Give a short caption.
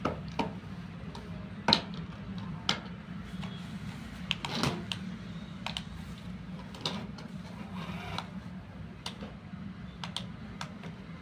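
Irregular light clicks and taps from hands handling a plastic toy RC car and its remote, over a steady low hum.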